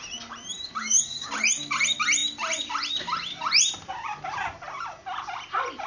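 Guinea pigs squealing while mating: a rapid series of high, rising squeaks, loudest in the first half. They then go on as shorter, softer squeaks several times a second.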